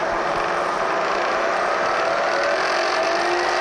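XYZ 1500 vertical milling machine's variable-speed head running with the spindle being wound up from about 500 RPM toward 2400 RPM: a steady mechanical whirr whose tones rise slowly in pitch. A light rattle comes from the drawbar, loose in the spindle with no collet fitted.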